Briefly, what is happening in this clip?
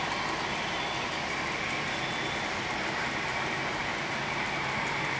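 HO scale model coal train running past: a steady engine-like drone from the GEVO locomotives mixed with the rolling of the coal hoppers on the track.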